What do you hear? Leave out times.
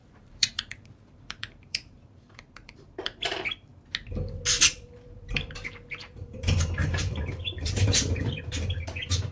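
A pair of budgerigars chattering: a busy, irregular run of short chirps, warbles and sharp clicks.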